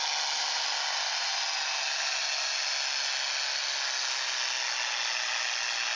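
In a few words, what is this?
tractor engine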